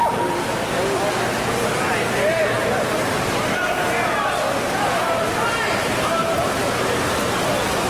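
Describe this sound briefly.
Crowd of spectators and teammates shouting and cheering over the steady splashing of freestyle swimmers in an indoor pool.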